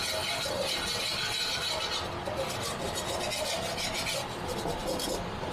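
Metal spatula scraping and stirring against a wok in quick repeated strokes, breaking up sugar that is melting into a sticky caramel.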